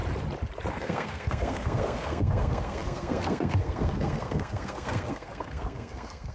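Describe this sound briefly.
A blue shark thrashing at the surface beside a small boat.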